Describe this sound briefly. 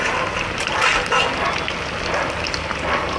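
Sabudana vadas deep-frying in hot oil in a steel kadhai.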